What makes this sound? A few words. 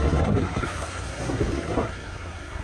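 wind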